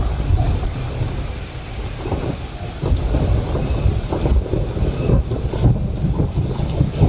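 Thunder rolling in a long, loud low rumble that swells again about halfway through.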